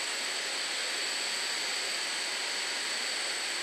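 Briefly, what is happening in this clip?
WerkMaster The Edge 110-volt planetary concrete grinder with its dust-extraction vacuum, running steadily as it grinds a concrete floor with 30-grit metal bond tools in the first, coarse grinding stage. The noise is loud and continuous with a faint high whine, shifting slightly at a few edit points.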